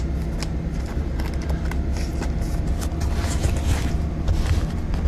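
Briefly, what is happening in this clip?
Trading cards being handled and shuffled by hand: soft rustles and small clicks.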